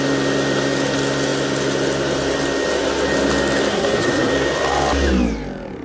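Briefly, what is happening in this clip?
Dyson cordless stick vacuum running steadily with its cleaner head's brush bar turning, a constant motor whine with a few brief clicks.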